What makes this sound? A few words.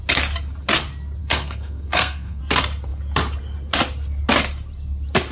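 knocking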